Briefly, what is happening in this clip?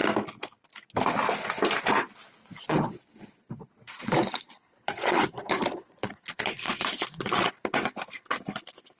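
Wrapping being torn off a sealed box of 2016 Bowman's Best baseball cards and crinkled, in irregular bursts of tearing and rustling with short pauses.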